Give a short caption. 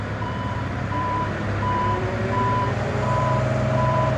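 Nagano Kogyo NUZ090D crawler-mounted articulating boom lift running as the boom moves.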